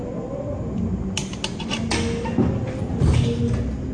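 Light knocks and taps, about half a dozen over two seconds with the loudest near the end, as a young pet monkey clambers from the dining table up onto the kitchen counter with a metal spoon in its hand.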